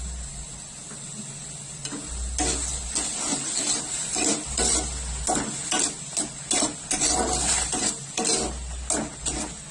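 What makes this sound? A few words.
spatula stirring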